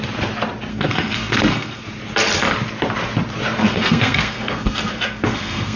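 Cardboard shipping box being opened by hand: its flaps scraped and folded back, with scattered knocks, the sharpest one about one and a half seconds in.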